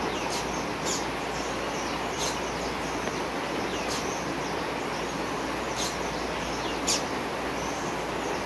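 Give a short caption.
Steady rush of a flowing river.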